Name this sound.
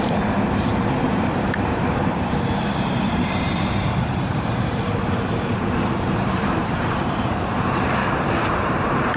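highway traffic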